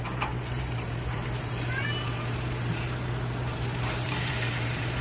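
A steady low hum under a faint hiss, with a few faint, short falling chirps about one and a half seconds in.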